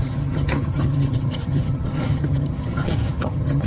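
Light handling noises of a hand moving a rigid cardboard gift box: soft scattered taps and brushing, with two sharper clicks a little after three seconds in, over a steady low hum.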